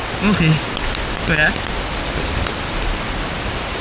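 Fishing rod and reel being worked while fighting a hooked fish: a quick run of five or six sharp clicks about a second in, and one fainter click later, over a steady hiss of wind and sea.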